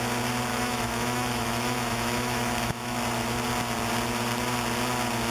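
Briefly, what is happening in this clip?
An octocopter's eight electric motors and propellers humming steadily, heard close up over a rushing hiss.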